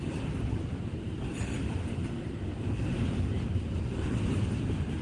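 Double-stack intermodal container cars rolling past on the rails: a steady, loud rumble of wheels and cars.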